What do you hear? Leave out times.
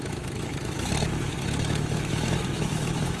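Tractor engines running steadily: the just-started 1956 Ford 800's four-cylinder idling quietly, mixed with the louder engine of a Kubota tractor.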